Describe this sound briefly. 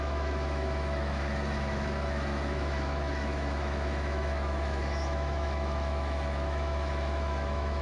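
John Deere 1025R compact tractor's three-cylinder diesel engine running steadily.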